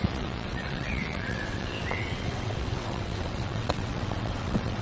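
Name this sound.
birds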